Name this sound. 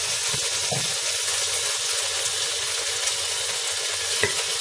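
frying food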